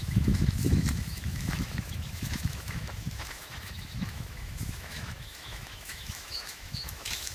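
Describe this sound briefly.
Footsteps on dry, stubbly earth, with a low, uneven rumble on the microphone.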